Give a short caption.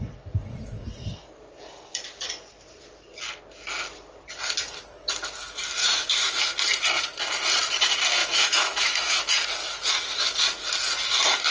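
A vacuum cleaner hose sucking up a pile of grit, plastic beads and glitter from carpet.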